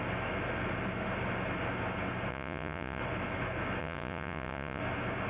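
Steady, loud hiss with a low hum underneath, unchanging throughout, with no distinct pops or voices standing out.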